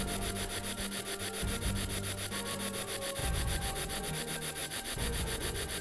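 Spirit box (ghost box) sweeping through radio stations: a steady hiss of static chopped into a fast, even flutter, with short low snatches of sound changing every second or so.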